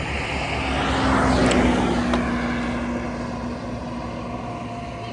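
Royal Enfield Himalayan's single-cylinder engine running at road speed, heard with road and wind noise on the helmet-mounted microphone. A louder rush of noise swells and fades about a half to one and a half seconds in, as a vehicle passes.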